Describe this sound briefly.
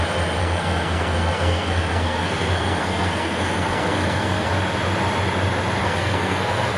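EMD diesel locomotives hauling a freight train past, with engines running in a steady drone under a high whine and freight cars rolling on the rails.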